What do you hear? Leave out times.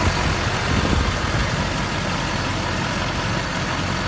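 Engine of a 2005 GMC C5500 medium-duty truck idling steadily, heard close up in the open engine bay, running smoothly.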